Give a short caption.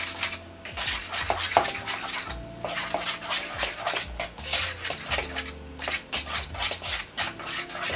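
A metal utensil stirring and scraping against a plastic mixing bowl, working a thick mixture of canned chicken and egg together in rapid, repeated strokes.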